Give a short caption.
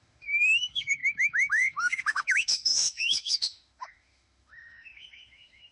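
White-rumped shama (murai batu) singing: loud phrases of rich whistles and fast chattering notes, alternating with quieter passages of short falling notes.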